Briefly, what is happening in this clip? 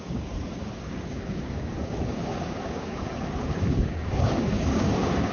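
Ocean surf washing in over rocks and up onto sand: a steady rush of water that swells and eases with each wave.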